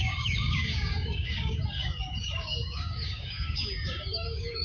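Several birds chirping, many short high notes overlapping, busiest in the first second and thinning out after, over a steady low rumble.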